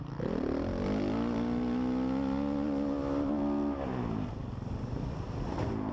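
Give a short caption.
Motocross bike's engine revving hard and falling back again and again as it is ridden around the track through the gears, over a heavy low rumble of wind on the helmet-mounted camera.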